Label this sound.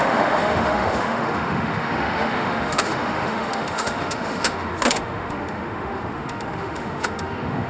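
traffic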